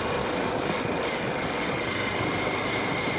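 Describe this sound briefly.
Motorcycle being ridden at road speed: a steady engine note with a high whine above it, under loud rushing wind and road noise.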